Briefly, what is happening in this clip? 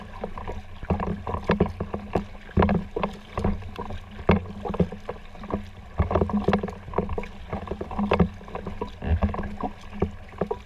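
A folding kayak being paddled: paddle strokes dipping and splashing, with a steady run of irregular sharp knocks and clicks.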